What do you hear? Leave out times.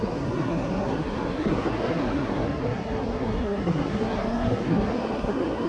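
Surf washing onto the beach in a steady roar, with wind buffeting the microphone.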